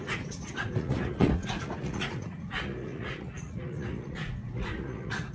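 A dog whining and whimpering in a string of short wavering calls, about two a second, with sharp little yips among them.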